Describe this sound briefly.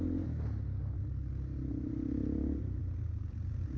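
2004 Yamaha Bear Tracker ATV's single-cylinder four-stroke engine, fitted with an FMF exhaust, running under way on a trail.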